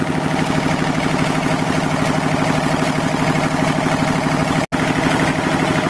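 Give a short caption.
Sheet-fed offset printing press running at production speed: a steady loud machine noise with a fast, even mechanical rhythm as sheets feed into the delivery stack.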